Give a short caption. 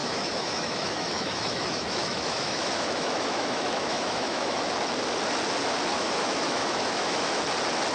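Steady rushing helicopter cabin noise, turbine and rotor wash mixed with wind over the microphone.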